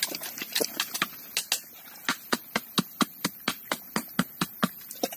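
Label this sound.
bamboo poles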